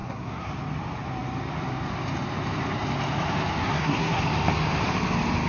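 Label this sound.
truck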